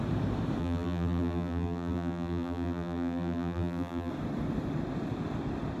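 Steady low rumble of a passing inland motor cargo ship's diesel engine, mixed with wind buffeting the microphone and choppy river water.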